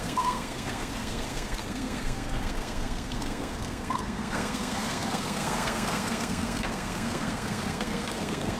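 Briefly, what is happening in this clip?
Hot, milky ox-bone broth being poured through a wire-mesh strainer into a metal pot, with a steady splashing wash of liquid.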